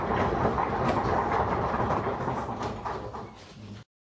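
Audience applauding, the clapping thinning out over the last second before the sound cuts off.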